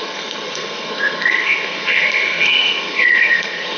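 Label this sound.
campfire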